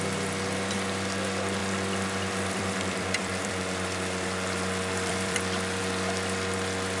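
Small boat's motor running at a steady pitch, under a constant hiss of water and rain.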